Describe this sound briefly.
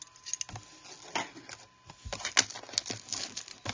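A Panini Prizm basketball blaster box, a cardboard retail box of trading-card packs, being torn open by hand and handled.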